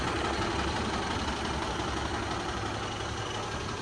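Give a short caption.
Ford F750 diesel engine idling steadily, heard from beneath the truck's chassis.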